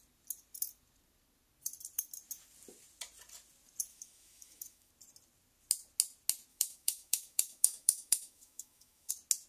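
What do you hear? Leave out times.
Snap-off utility knife blade scraped in quick strokes across the edge of a heat-treated belt buckle hardened to HRC 58–59.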